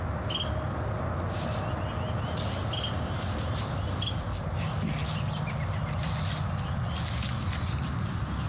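Steady, high-pitched insect chorus, with a low rumble beneath it and a few short, faint chirps over the top.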